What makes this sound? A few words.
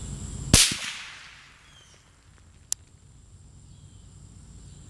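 rifle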